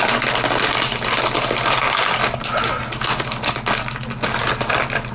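A plastic crisp packet crinkling and crackling as it is handled and pulled open by hand, busiest in the first three seconds and thinning out after.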